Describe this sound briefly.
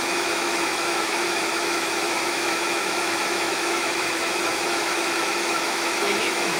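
High-speed blender motor running steadily with a whine, blending a thick coconut-pulp mixture.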